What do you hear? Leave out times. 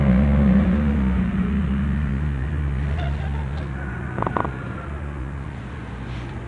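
A steady engine drone that slowly fades away.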